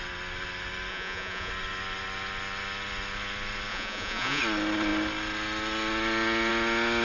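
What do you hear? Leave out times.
Motor of a motorized bicycle running under way. Its pitch climbs slowly as it picks up speed.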